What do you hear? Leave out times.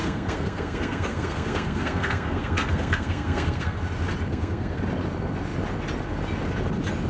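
Freight train of open-top hopper cars rolling past: a steady rumble with the clickety-clack of wheels over rail joints.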